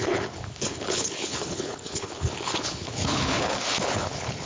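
HJC RPHA 1 full-face motorcycle helmet being handled and pulled on over the head: irregular knocks and sharp clicks of the shell, with rustling of the padding and clothing, loudest a little over three seconds in.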